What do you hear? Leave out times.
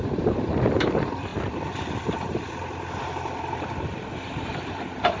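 JCB 3DX backhoe loader's diesel engine running steadily as the backhoe digs.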